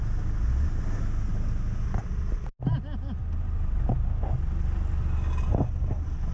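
Land Rover 110 driving along a rough off-road track, heard from inside the cab as a steady low engine and drivetrain rumble with occasional knocks and rattles. The sound cuts out for an instant about two and a half seconds in.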